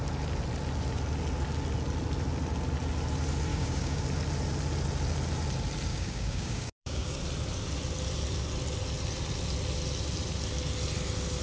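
A truck's engine running with a steady low hum, under the hiss of sliced mushrooms frying in oil in a pan. The sound breaks off briefly about six and a half seconds in.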